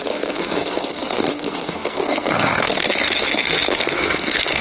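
Gravel and soil being poured into a drain trench and landing on and around the microphone: a dense crackling rattle of many small stones and clods, heavier from about two and a half seconds in.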